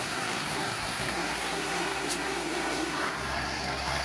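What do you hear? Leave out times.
Diesel farm tractor engines, a Massey Ferguson 385 and an Al-Ghazi 65 hp, labouring under heavy load as they pull trolleys stacked with sugarcane. The engine note rises and falls several times.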